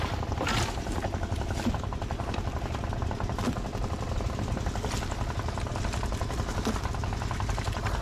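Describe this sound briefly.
A small engine drones steadily at a low idle throughout. Over it come scattered clicks and knocks of live crawfish and a trap being handled in a plastic crate.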